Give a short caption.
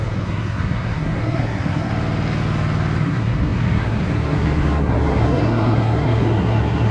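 Low, steady engine drone with a hum, growing gradually louder.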